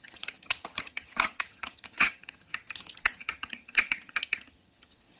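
Long acrylic nails clicking and scraping on a small plastic squeeze bottle of slime glue as it is handled and opened, with crinkly plastic crackles. Irregular sharp clicks for about five seconds, then it goes quieter near the end.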